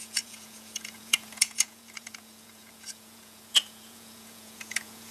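Light, scattered clicks and taps of LEGO plastic parts being handled as a minifigure is fitted into the toy truck's cab and the hinged cab roof is moved, with one sharper click a little past the middle.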